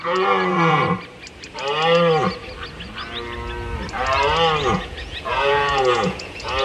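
Red deer hinds calling: about six rising-and-falling bleating calls, one after another, each under a second long, with faint clicks among them.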